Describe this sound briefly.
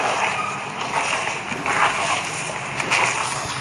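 Thick wheat halwa simmering in an aluminium kadai.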